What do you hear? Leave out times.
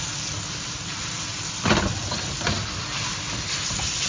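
Ground beef sizzling as it fries with garlic and onion in a stainless steel wok, a steady hiss. A wooden spatula stirs and breaks up the meat, knocking sharply against the pan a few times.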